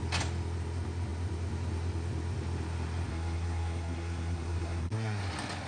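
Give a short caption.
Two-seat sports-prototype race car's engine idling with a steady low note.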